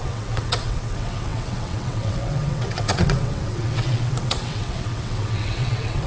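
A few computer keyboard keystrokes, sharp clicks with a quick cluster about three seconds in, over a steady low hum.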